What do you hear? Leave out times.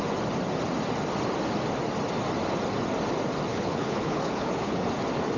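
A rushing mountain creek: whitewater tumbling over rocks and logs in a steady, unbroken rush.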